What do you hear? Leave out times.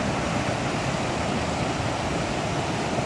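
River water rushing over rocks in small cascades and rapids, a steady, even rush.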